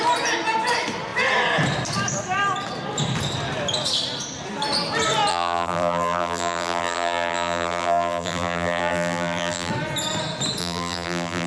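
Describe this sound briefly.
Live high school basketball play in a reverberant gym: the ball bounces on the hardwood floor again and again, sneakers squeak in short sharp squeals, and players and coaches shout.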